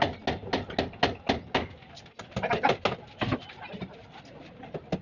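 Hammer blows on a wooden formwork plank, a fast even run of about four strikes a second that stops about one and a half seconds in.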